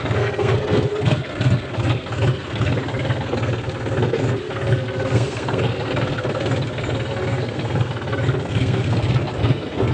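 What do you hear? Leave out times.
John Deere tractor's diesel engine running steadily while the tractor is driven, with an even pulsing beat.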